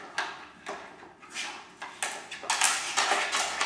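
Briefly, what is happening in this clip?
Hard plastic dog treat-puzzle toys clattering and sliding on a tile floor as two Irish terriers nose at them, knocking the loose plastic pegs about: irregular rattling clicks and knocks, in busy spells with short lulls.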